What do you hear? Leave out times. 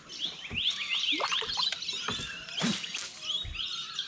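A chorus of birds calling, many overlapping chirps and whistles, with a few sharp knocks.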